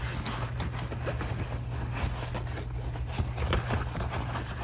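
Stroller-wagon canopy fabric rustling as hands handle and tuck it, with irregular small taps and clicks from the toggle loops.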